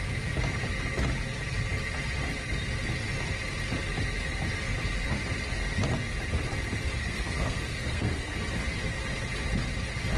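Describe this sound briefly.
1915 Orenstein & Koppel steam tram locomotive running light along the track: a steady rumble of wheels on rail with scattered clicks and a constant hiss.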